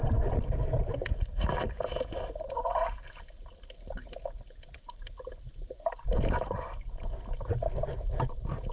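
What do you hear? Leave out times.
Sea water sloshing and gurgling around a camera held at the surface and just below it, with uneven muffled thumps and knocks.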